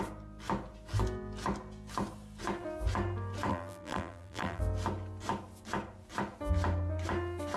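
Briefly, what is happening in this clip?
Chef's knife slicing a green onion on a wooden cutting board.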